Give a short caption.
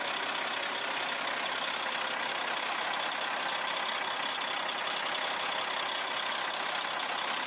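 Caterpillar C13 inline-six diesel in a 2007 Peterbilt 379 idling steadily.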